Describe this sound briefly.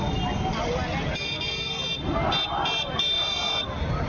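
A crowd of marchers talking over one another, with a low engine rumble beneath.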